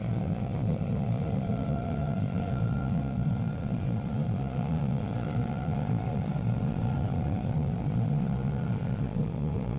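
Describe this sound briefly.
Kawasaki Nippon Sharyo C751B metro train heard from inside the carriage while running: a steady rumble of wheels and running gear with a faint traction-motor whine, from a car with a strong motor sound.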